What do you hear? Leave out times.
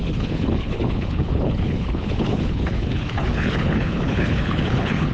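Wind buffeting the microphone of a mountain bike's ride camera, steady throughout, mixed with the rumble of knobby tyres rolling over a dirt trail.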